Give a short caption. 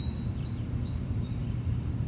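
Outdoor ambience.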